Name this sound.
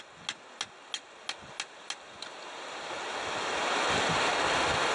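oyster knife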